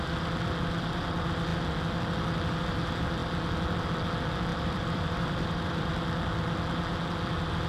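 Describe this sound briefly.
Quadcopter motors and propellers humming steadily in a hover, heard close up from the drone's own camera, with a constant rush of airflow noise.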